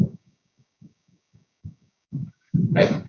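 A pause in a man's speech with a few short, soft, low sounds close to the microphone, then his voice returns with "Right" near the end.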